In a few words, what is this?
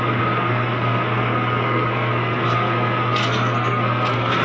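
hum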